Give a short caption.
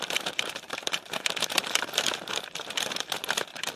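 Specialized Stumpjumper mountain bike rolling over a dirt singletrack, heard through a camera mounted on its frame: knobby tyres crunching on the dirt amid constant rattling and clatter of the bike.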